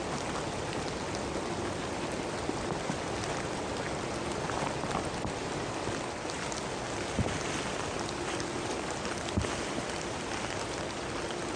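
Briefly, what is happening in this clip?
Steady rain falling, with scattered sharp clicks, knocks and rustles of a backpack and tent being handled as the tent is pulled from its bag and spread out on the ground.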